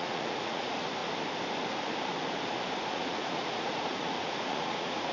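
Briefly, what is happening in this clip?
Water rushing over a weir.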